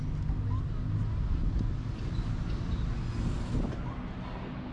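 Street traffic, with a vehicle engine running steadily close by.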